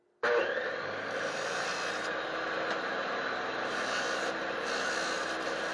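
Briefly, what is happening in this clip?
Abrasive chop saw cutting steel.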